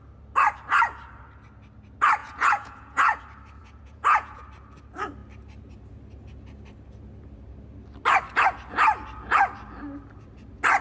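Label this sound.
dog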